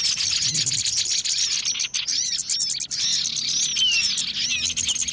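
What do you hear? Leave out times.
Dense, noisy chorus of many small songbirds chirping and twittering rapidly over one another: a bird-lure (pikat) recording meant to call wild birds down.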